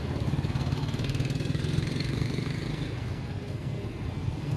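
A motorcycle engine running close by, a low, rapidly pulsing rumble that swells at the start and eases a little in the second half, over street traffic.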